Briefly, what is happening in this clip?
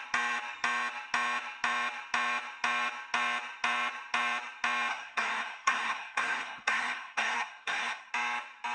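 CPG 4050D fire alarm horn sounding in alarm, coded to fast march time at 120 beats a minute.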